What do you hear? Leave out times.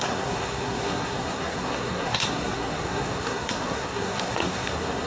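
Small, sharp metallic clicks and ticks from a screwdriver working the screws of an 1851 Navy revolver's trigger guard and grip frame. There are about seven.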